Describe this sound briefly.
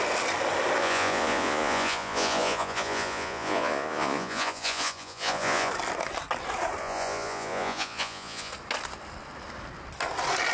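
Skateboard wheels rolling on pavement, with sharp clacks scattered throughout as the board is popped and landed. The rolling noise changes or drops out at a few points.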